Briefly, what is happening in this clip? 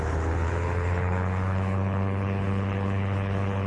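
Paramotor engine and propeller running hard in flight, a steady loud drone.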